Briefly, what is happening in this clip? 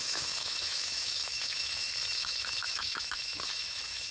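Shallots, garlic, chilies and lemongrass sizzling in hot oil in a steel wok, with a metal ladle clinking against the wok as it stirs.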